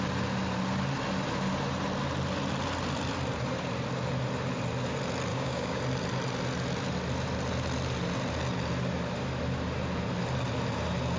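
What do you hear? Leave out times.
Monster truck engine running hard as the truck drives around the arena floor, a steady low drone.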